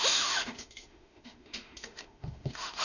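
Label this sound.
cordless drill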